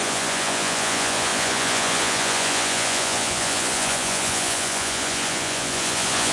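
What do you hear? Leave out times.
Sea surf breaking and washing over shoreline boulders: a loud, steady rush of foaming water that surges a few times as waves break.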